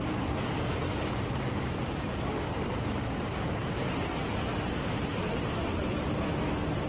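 Steady rush of running water, cutting in abruptly about half a second in.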